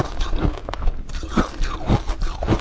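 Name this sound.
ice chewing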